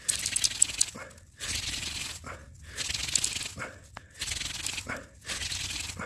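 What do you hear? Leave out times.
Hand-drill friction fire: a high bush cranberry spindle spun between the palms, grinding into a piece of chaga mushroom as a dry rasping hiss.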